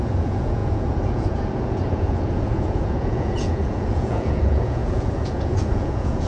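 Commuter train running, heard from inside the car: a steady low rumble of wheels and running gear, with a faint thin whine in the middle and a few light ticks.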